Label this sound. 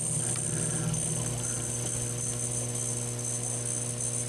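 pinball machine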